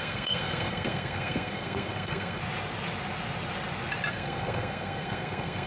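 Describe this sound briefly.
Shrimp, tomatoes and zucchini sizzling in a coated frying pan while a plastic spatula stirs them, with a scatter of sharp clicks and taps against the pan.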